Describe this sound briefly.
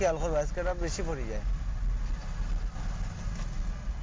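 Steady low rumble of a car's engine and road noise heard from inside the cabin as it moves slowly through traffic.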